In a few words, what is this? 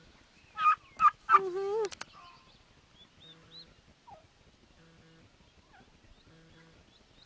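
rooster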